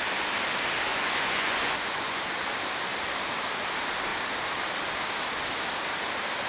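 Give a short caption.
Tall waterfall pouring down a rock face onto boulders.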